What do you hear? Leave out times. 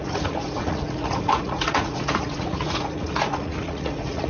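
Big mastiff dogs moving about on a hard floor: scattered short clicks and taps over a steady low hum.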